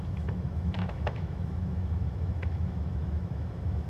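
Steady low hum of indoor arena ambience, with a few faint short clicks about a second in and again past the middle.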